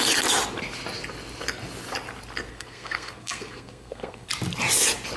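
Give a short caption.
Close-up mouth sounds of a man chewing braised pork knuckle and rice: many small wet clicks and smacks.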